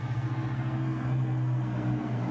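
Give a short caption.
Car approaching along a dual carriageway and passing close by.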